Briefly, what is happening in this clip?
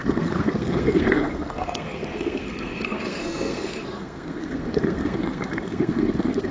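Scuba diver breathing through a regulator underwater: short hissing inhalations alternating with longer spells of bubbling, gurgling exhalation, several breaths in a row.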